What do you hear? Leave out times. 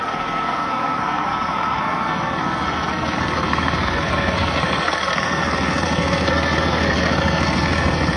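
Detroit Diesel Series 60 12.7-litre turbocharged inline-six diesel running shortly after a cold start: a steady idle with a constant turbo whine.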